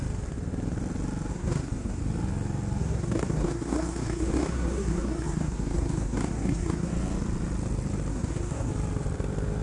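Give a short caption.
Trial motorcycle engine running at low speed, its pitch rising and falling as the throttle is opened and eased off over and over.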